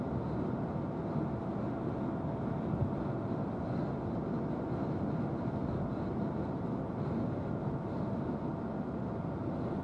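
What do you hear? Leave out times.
Steady road noise inside a car's cabin at highway speed: tyre and engine drone with a faint steady whine running through it.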